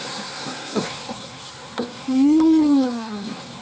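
Sliced bitter gourd sizzling in a frying pan as a wooden spatula stirs it, with a few sharp taps and scrapes of the spatula against the pan. About halfway through, a single drawn-out tone that rises and then falls for about a second is the loudest sound.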